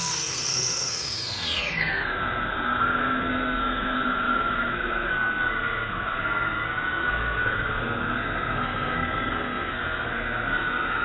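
Toy quadcopter's small electric motors and propellers whining. About a second in, the pitch slides steeply down and then holds as a lower, steady drone: the sound slowed down for slow-motion playback.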